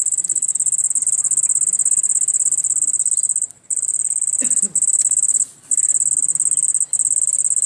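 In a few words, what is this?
parakeet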